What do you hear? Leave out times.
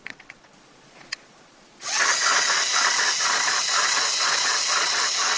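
A few faint clicks.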